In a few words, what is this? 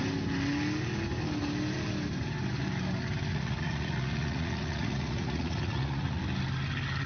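car engine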